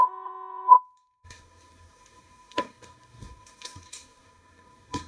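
A censor bleep: one loud, steady beep lasting under a second, cut off into a moment of dead silence. After it comes faint handling noise with a few sharp clicks as the camera is moved about.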